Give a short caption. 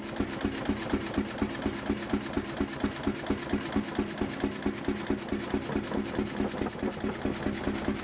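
1936 Storebro 40 hp single-cylinder hot bulb engine running, loud.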